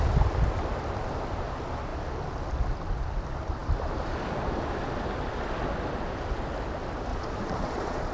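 Small waves washing steadily on the seashore, with light wind on the microphone. There is a brief sharp click right at the start.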